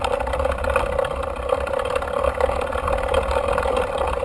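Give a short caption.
Mountain bike rolling fast over a dirt trail, heard from a camera on the handlebars: a steady rushing noise of tyres and air.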